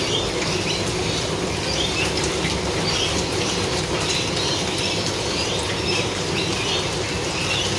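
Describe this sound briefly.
Steady rain falling on garden shrubs and lawn.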